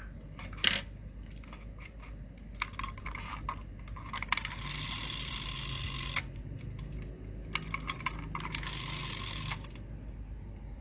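Handling noise: one sharp click, then scattered small clicks and two stretches of rubbing, scraping hiss, each lasting a second or two.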